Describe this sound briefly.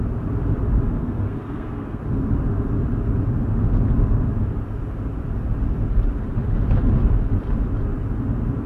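Road and engine rumble of a 2015 Hyundai i20 driving steadily, heard from inside the cabin, with a few brief bumps.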